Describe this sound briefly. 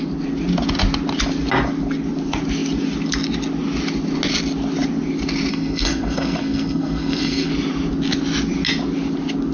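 Carving knife slicing chips from a wooden dog carving.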